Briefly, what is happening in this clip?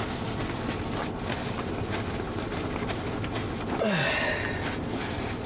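Close crackling and rustling of eating: chewing and the handling of food and clothing, including a hand brushing crumbs off a shirt.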